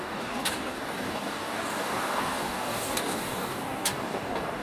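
Rain ambience: a steady hiss of falling rain over a muffled cafe background, with three short, sharp clicks.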